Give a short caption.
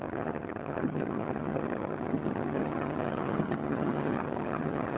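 A large fireworks display going off: a continuous dense crackle and rumble with many sharp bangs throughout.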